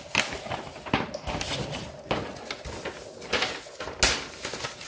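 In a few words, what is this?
paper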